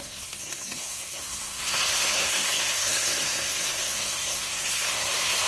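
Chops searing in oil in a HexClad hybrid frying pan, a steady hissing sizzle. It starts suddenly and grows louder about two seconds in.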